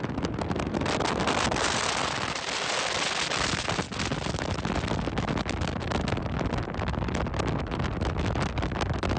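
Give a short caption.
Strong gusty wind buffeting the microphone, a loud, ragged rumble, the wind of an approaching hurricane.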